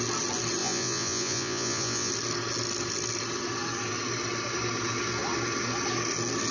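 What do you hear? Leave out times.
Small motor-driven grinding disc grinding the hardened steel teeth of a spiral-bevel differential pinion, a gritty high hiss that thins and comes back several times as the pinion is pressed to the wheel and eased off, over the steady hum of the spindle motor.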